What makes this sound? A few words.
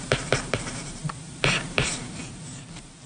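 stylus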